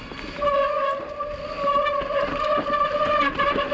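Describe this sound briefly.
Mountain bike running down a dirt trail.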